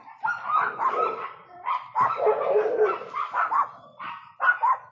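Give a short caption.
A dog barking.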